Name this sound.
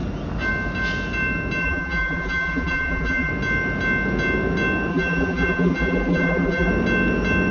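train horn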